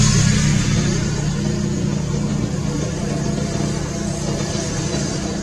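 Engine of a passing motor vehicle, loudest at the start and fading away steadily.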